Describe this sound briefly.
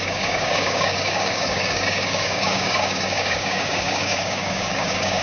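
Rice combine harvester's diesel engine and threshing machinery running steadily while it cuts standing rice, a continuous mechanical drone.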